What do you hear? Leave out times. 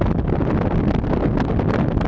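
Wind buffeting the microphone of a camera mounted on the outside of a moving car: a steady, loud rushing and fluttering, with the car's road noise underneath.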